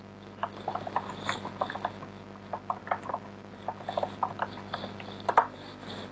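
Computer keyboard typing: a run of quick, irregular key clicks, several a second, with one louder click about five and a half seconds in, over a faint steady hum.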